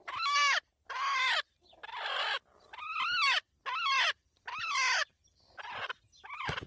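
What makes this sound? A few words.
chicken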